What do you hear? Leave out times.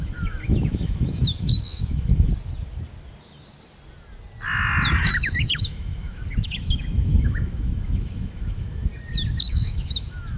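Small birds chirping in several short bursts over a gusty low rumble of wind on the microphone.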